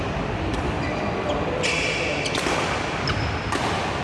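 Badminton rackets striking the shuttlecock in a fast doubles rally: a sharp crack roughly every second, with a few short high squeaks between hits, over a steady hall noise.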